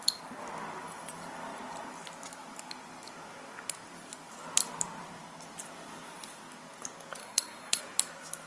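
Light, irregular clicks and taps of fine metal tweezers on the small plastic clips and circuit board of an N gauge model locomotive as its parts are handled.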